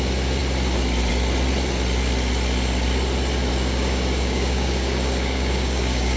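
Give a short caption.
Kubota L48 tractor-loader-backhoe's diesel engine running steadily while the backhoe is worked, the pitch shifting only slightly.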